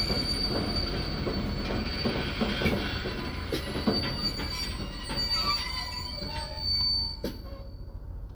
Soundscapes > Other
A simple recording of me waiting for a train to pass in with cargo of logs. You will hear the train stopping for a moment and keeps going after only a few seconds. At the end you hear diesel engine starting of the small truck and the radio starting with the car. I left the whole clip uncut, its recorded with my samsung s20 ultra voice recorder.